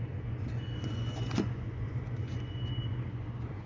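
Steady low hum of an idling car engine, with a faint thin high whine coming and going.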